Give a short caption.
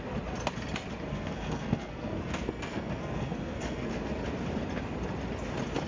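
Narrow-gauge passenger train running, heard from an open-sided carriage: a steady rumble of wheels on rails with frequent clacks over the rail joints.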